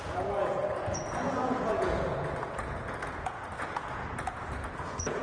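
Table tennis balls striking bats and tables in quick, irregular clicks, from more than one table in play at once.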